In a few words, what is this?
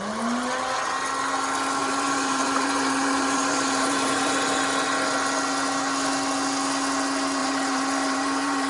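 popcorn machine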